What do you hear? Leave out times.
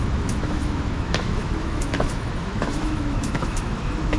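Footsteps going down a metal staircase.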